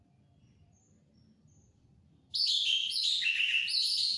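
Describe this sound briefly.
Orange-headed thrush singing.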